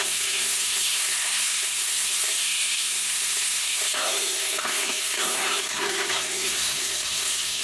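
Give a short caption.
Whole spices and sliced onions sizzling in hot ghee in a large pot.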